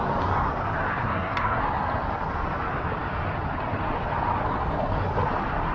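Steady city traffic and road noise heard from a moving bicycle, with a low rumble and no distinct single vehicle standing out.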